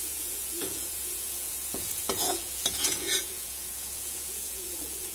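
Garlic cloves sizzling steadily in hot sesame oil in a kadai, with a steel ladle scraping against the pan several times around the middle as the browned cloves are scooped out.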